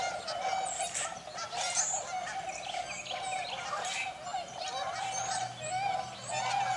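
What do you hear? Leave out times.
A large flock of waterfowl, tundra swans and Canada geese, calling without a break: many overlapping honks and hoots blending into one steady chorus, with sharper chirps and squeaks of smaller birds over it.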